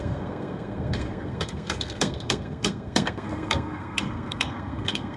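About a dozen sharp metal clicks and taps at an uneven pace, starting about a second in: a hand tool working a stainless steel rigging fitting at a sailboat's bow.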